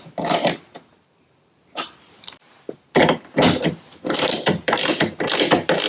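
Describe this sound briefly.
Hand ratchet clicking as it is swung back and forth to drive screws, in three long runs of quick, even pawl clicks with short pauses between them.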